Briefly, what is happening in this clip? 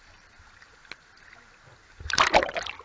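Flowing river water heard close to a camera held at and just under the surface.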